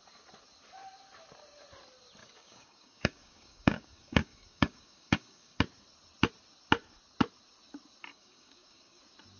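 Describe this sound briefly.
A steady, high chorus of crickets. Over it come sharp knocks.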